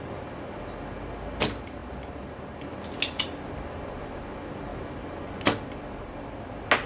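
Hand soldering with a fine iron tip in flux on a microcontroller's pins, heard as about six sharp clicks and ticks, some in quick pairs, over a steady faint hum. The iron is clearing a solder bridge between two adjacent pins.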